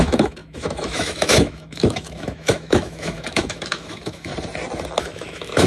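Cardboard collector's box and its plastic tray of cards being handled and pulled apart: scattered scrapes, crinkles and knocks, the loudest near the start, at about three seconds and near the end.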